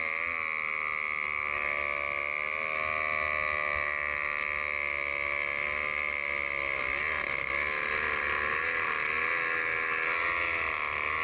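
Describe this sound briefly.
Racing hydroplane's outboard engine running flat out: a loud, high-pitched engine note that holds steady.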